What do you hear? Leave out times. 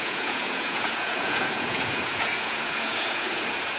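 Steady faint hiss with a few scattered light clicks or taps.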